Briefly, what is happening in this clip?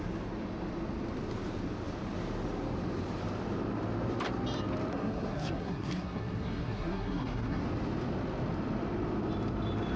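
Cabin noise inside a moving Tata Tigor: its 1.2-litre three-cylinder petrol engine and the road noise, growing gradually louder.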